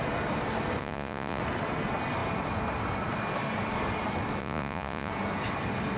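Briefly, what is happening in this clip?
Paratrooper fairground ride running: a loud, steady mechanical drone with a constant low hum.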